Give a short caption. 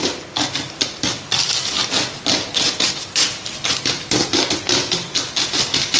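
A metal spoon raking and spreading crisp fried peanuts across baking paper on a tray.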